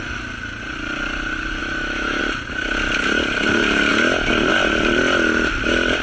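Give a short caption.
Dirt bike engine being ridden along a trail, revving up and down with the throttle.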